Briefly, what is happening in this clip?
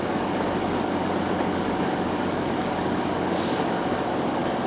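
Inside a TTC CLRV streetcar as it slows to a stop and stands.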